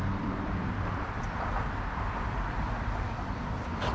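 Steady low rumble of road traffic on the bridge overhead, with a faint hum that fades about a second in.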